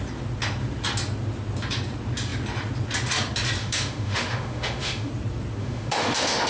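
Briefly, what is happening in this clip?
Bolts, washers, nuts and hand tools clinking and knocking against a metal roof basket frame as its sections are bolted together.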